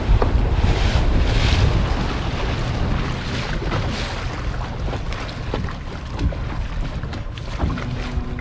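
Wind buffeting the microphone and water washing against the hull of a small boat moving slowly on open water, with a low rumble that fades somewhat. A faint steady hum comes in near the end.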